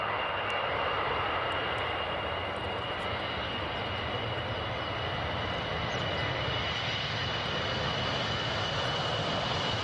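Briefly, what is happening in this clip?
Ilyushin Il-76 four-engine jet freighter at takeoff power, rolling down the runway, lifting off and climbing away.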